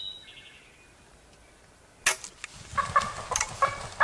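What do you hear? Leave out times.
Sharp metallic clicks and clacks from a cheap shotgun, three of them loudest, as it misfires and the action is worked, with short calls from a turkey and rustling in between. Songbirds chirp briefly before the clicks begin.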